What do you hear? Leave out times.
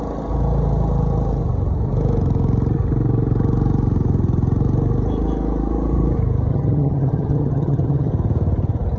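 Royal Enfield motorcycle running on the move.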